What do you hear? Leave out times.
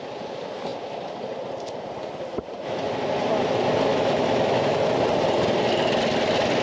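Busy city road traffic.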